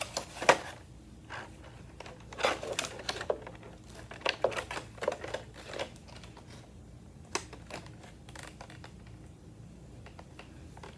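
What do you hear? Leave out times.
Stiff clear plastic packaging being handled and pried open: irregular crinkling, clicks and rustles.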